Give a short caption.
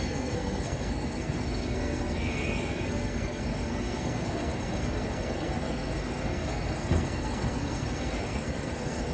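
Mori Seiki MH-633 machining centre running with coolant flooding from its spindle inside the enclosure: a steady mechanical din with a spray hiss.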